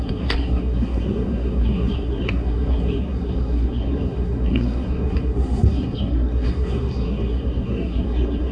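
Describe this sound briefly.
Rapid, repeated high chirping over a low steady hum.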